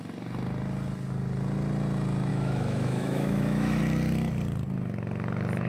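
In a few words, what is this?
motorcycle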